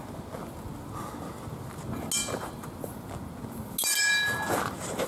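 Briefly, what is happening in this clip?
Steel swords and bucklers clanging together in sparring.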